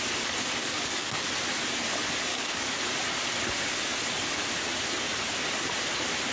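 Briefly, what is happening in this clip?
Steady rush of a muddy stream running over rocks.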